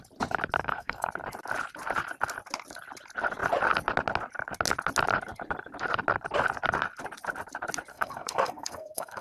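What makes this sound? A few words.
electrical tape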